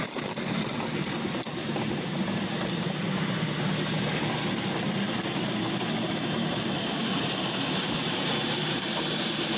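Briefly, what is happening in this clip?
Underwater recording inside a wire crab trap: a steady mechanical hum with many short clicks and scrapes as the crabs' shells and legs knock against each other and the wire. The hum is louder in the first part.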